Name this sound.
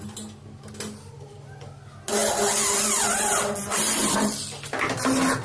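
drill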